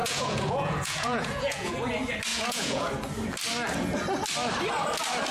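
A sword striking kendo armour, a series of sharp smacks about once a second, against the voices of onlookers.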